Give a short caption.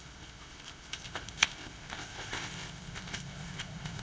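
Wood fire in a small box stove crackling, with scattered sharp pops.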